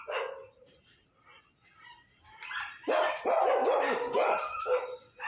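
A dog barking off-screen: a cluster of loud barks about two and a half seconds in, then two more near the end.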